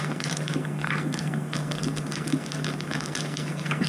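Plastic candy-bar wrapper crinkling as it is handled and folded, a quiet run of irregular crackles.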